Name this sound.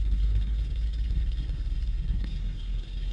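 motorcycle engine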